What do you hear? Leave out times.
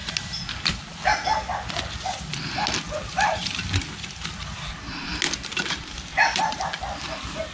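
Kaffir lime leaves snapped and torn off their stems by hand: a series of sharp, crisp snaps at irregular intervals. Chickens cluck in short runs in the background, several times.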